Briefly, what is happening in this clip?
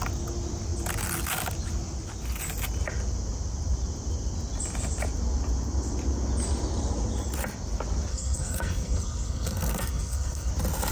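Kitchen knife cutting vegetables on a wooden cutting board.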